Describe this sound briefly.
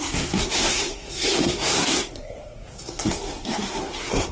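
A cardboard shipping box being handled and turned over: cardboard and packing tape scraping and rustling, with a few light knocks.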